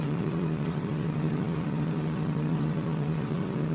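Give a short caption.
Corley circle sawmill running at a steady, even speed, its drive engine humming.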